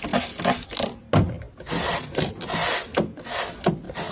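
Trigger spray bottle of household cleaner squirting several times in quick succession, each squirt a short hiss with the click of the trigger.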